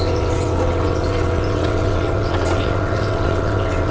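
Aquarium pump humming steadily, with water bubbling and trickling in the tank.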